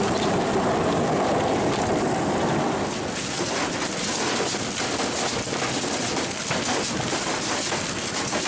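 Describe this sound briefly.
Chain-and-flight corn elevator running, carrying ear corn up into the crib: a loud, steady rattle of chain, flights and ears.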